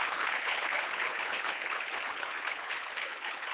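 Audience applauding: many hands clapping together in a steady patter that eases off near the end.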